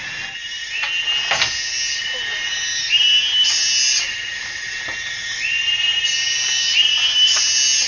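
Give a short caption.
Night-time forest animal chorus.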